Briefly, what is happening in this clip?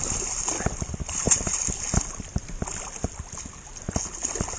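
A small hooked wels catfish being played at the bank: water splashing, with many irregular sharp clicks and knocks over a steady high hiss.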